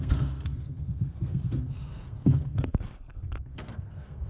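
Handling noise as a keep net full of carp is gathered up off a boat floor: scattered knocks and thumps, the loudest about two and a half seconds in, over a steady low rumble.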